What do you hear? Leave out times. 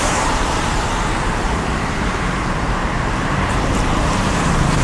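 Street traffic: a steady rumble of road noise with vehicles passing one after another.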